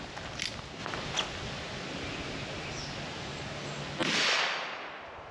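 A single shot from a Ruger Wrangler single-action .22LR revolver about four seconds in, a sharp crack with a short echo trailing off for about half a second. A few faint clicks come before it.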